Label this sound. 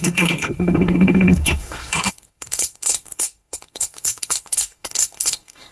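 metal clinking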